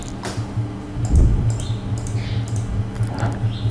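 A few faint, scattered clicks of a computer mouse and keyboard over a low steady hum.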